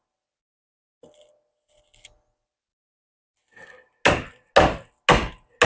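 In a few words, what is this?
hammer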